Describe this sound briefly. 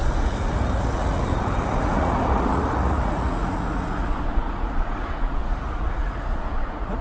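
Wind rushing over the microphone of a cyclist's camera while riding a road bike at speed in city traffic, with cars running alongside.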